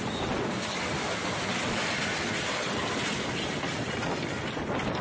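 Violent storm wind blowing hard across the phone's microphone: a loud, steady rush of noise with no let-up.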